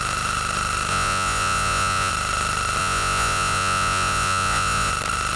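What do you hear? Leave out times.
Steady hiss with a constant high whine from the transfer of a silent cine film.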